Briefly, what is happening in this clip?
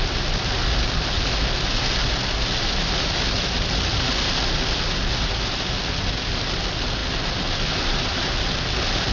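Heavy downpour drumming on the car's roof and windshield, heard from inside the cabin: a loud, steady hiss with a deep rumble beneath it.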